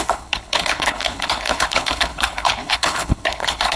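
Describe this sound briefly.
Continuous random typing on a computer keyboard.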